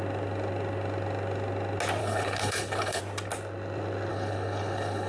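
A quick flurry of typing clicks, like typewriter or keyboard keys, starting about two seconds in and lasting about a second and a half, over a steady low electrical hum.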